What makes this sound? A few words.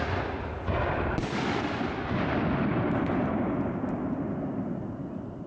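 fireworks cake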